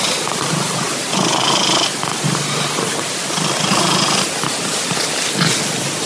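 Domestic cat purring faintly while being stroked, the purr swelling and fading in stretches of a second or two.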